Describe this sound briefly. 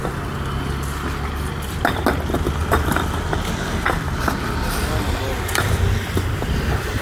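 Concrete paving stones clacking sharply against one another as they are set into place by hand, a dozen or so hard, irregular knocks. A low steady engine hum runs underneath.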